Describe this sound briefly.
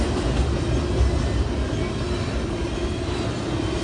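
Double-stack intermodal well cars rolling past close by: a steady rumble of steel wheels on rail, with thin, high wheel-squeal tones running through it and a few sharp clicks.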